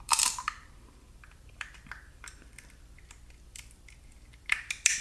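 Eating shellfish: sharp cracks of shell being bitten and pulled apart, with smaller clicks and wet chewing in between. The loudest cracks come about half a second in and again near the end.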